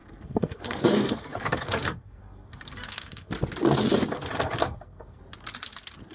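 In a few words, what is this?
anchor chain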